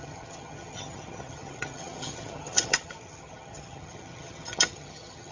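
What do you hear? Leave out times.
Scattered sharp clicks and light knocks of small parts being handled and fitted as a replacement ignition coil goes onto a brush cutter's engine housing, over a steady low hum.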